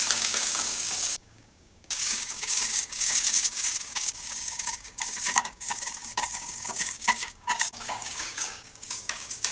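A toothbrush scrubbing the plastic parts of a vacuum cleaner, the dust container and filter cage, in soapy water: irregular scratchy strokes with small plastic knocks. Near the end a tap runs steadily as the parts are rinsed.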